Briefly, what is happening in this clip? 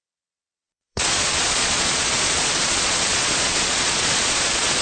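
Software-defined radio's demodulated audio giving only a steady white-noise hiss of receiver static, with no wide-band FM broadcast coming through.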